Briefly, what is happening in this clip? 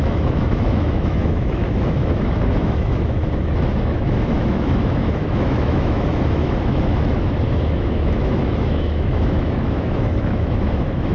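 Steady wind rush buffeting the microphone on a moving motorcycle, mixed with the bike's running and road noise, heaviest in a low rumble.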